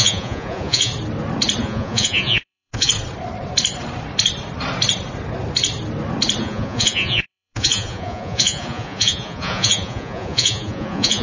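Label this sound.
animal chirps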